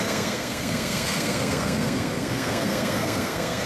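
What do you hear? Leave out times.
Small waves washing onto the beach in a steady surf noise, with wind rumbling on the microphone.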